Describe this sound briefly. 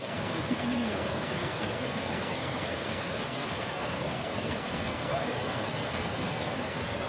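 Steady rush of a multi-tiered waterfall cascading over rock in a wooded gorge.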